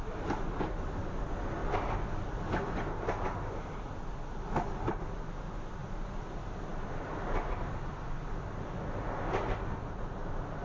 Soundscapes > Urban
Sound taken underneath bridge with cars hitting ramp as they cross.